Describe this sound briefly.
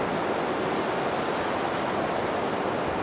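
A steady, even rushing noise, like surf or running water.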